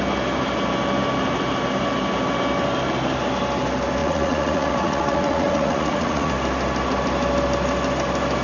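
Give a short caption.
Sanden 851 web offset press running: a steady mechanical drone with a low hum and a constant whine, as the paper web feeds through the rollers.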